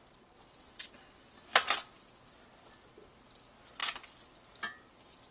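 Utensils knocking against a stainless steel mixing bowl while noodles and vegetables are tossed in sauce: a few sharp, separate clinks, the loudest about one and a half seconds in.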